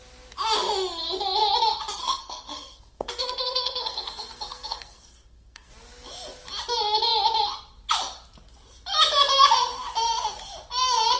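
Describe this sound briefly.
Baby laughing hard in several bouts of giggles, with short pauses between them.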